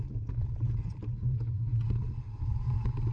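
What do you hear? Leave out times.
Mountain bike riding over a dirt trail, heard from a camera on the bike or rider: a heavy, steady rumble of wind and tyre noise on the microphone. Scattered knocks and rattles come from the bike over roots and bumps, and a higher buzz comes and goes.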